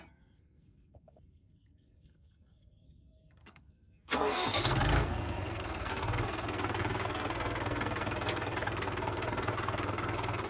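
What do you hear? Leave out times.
Mahindra 415 DI XP Plus tractor's diesel engine: a few clicks.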